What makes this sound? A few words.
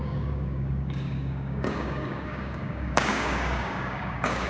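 badminton racket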